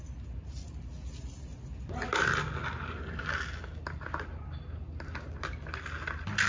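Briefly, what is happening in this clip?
Metal hanging-planter chains clinking and jangling as they are handled and their hooks fitted into the rim of a plastic pot.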